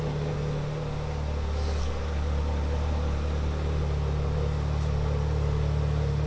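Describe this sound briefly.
Ferrari 458 Speciale's 4.5-litre naturally aspirated V8 idling steadily and loud.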